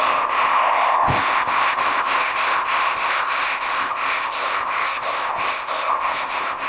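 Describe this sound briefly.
Sanding: steady, evenly repeated rubbing strokes of abrasive on a surface.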